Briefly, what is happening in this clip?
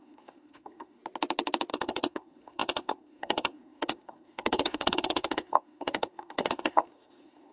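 BSA Fury twin-cylinder barrel being worked down over the pistons onto the crankcase by hand. Scattered light metal clicks and knocks come first.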